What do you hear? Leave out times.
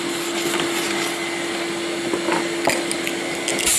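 Compressed-air nozzle blasting alkyd paint off a wooden door panel, in two long hissing bursts.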